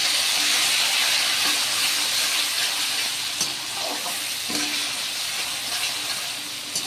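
Grated mango frying in hot oil with curry leaves and dried red chillies in a kadai: a steady sizzle that eases a little toward the end. A steel slotted spatula stirring the pan scrapes against it now and then.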